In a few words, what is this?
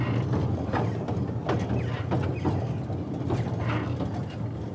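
steam locomotive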